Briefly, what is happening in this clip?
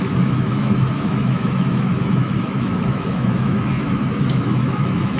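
Steady hum inside a stationary metro train car, from its air-conditioning and onboard equipment while it is held at the platform.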